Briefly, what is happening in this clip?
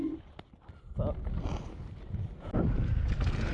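Wind rushing over a mountain-bike action camera and knobbly tyres rolling fast over a dirt trail, a loud steady rumble.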